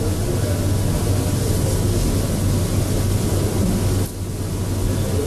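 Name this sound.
static noise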